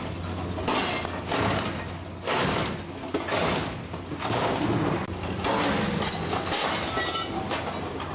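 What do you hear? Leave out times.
Model 270 can and glass crusher breaking up CRT picture-tube glass.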